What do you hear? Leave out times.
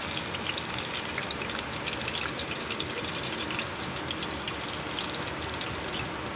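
Saba banana pieces frying in hot cooking oil: a steady sizzle with many small crackles and pops.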